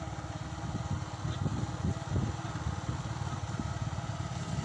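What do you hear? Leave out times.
Motorcycle engine running at low speed with a steady low pulsing.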